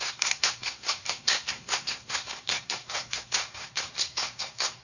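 Hand-twisted pepper mill grinding black pepper: a rapid, even run of dry clicks, about five or six a second.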